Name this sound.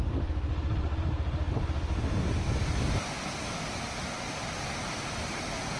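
motorcycle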